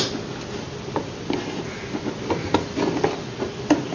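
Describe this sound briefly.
Irregular light clicks and knocks of hard plastic parts as a flush handle and its lever arm are fitted and locked into an empty plastic toilet cistern.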